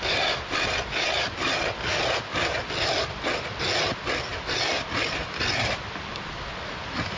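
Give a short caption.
Bow saw blade cutting through a length of wood.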